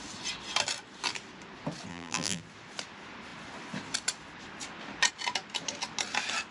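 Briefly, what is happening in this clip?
Steel bricklaying trowel clinking and scraping against mortar and bricks while bricks are laid.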